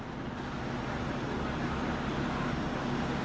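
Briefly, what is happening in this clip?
Steady highway traffic noise from cars passing below.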